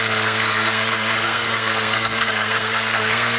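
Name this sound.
edger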